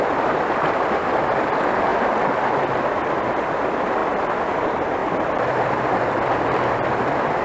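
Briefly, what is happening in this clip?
Steady rushing of flowing river water.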